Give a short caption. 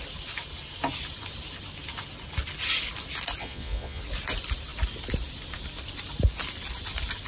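Cockatiel nibbling and tearing at fresh leaves on a wooden tabletop: scattered soft clicks, crackles and rustles of beak and leaf.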